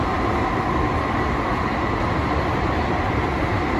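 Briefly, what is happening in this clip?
London Underground Jubilee line 1996-stock train running through a tunnel, heard from inside the carriage.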